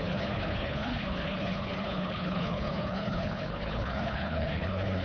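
FPV drone's motors and propellers whining steadily, the pitch wavering slightly up and down with throttle.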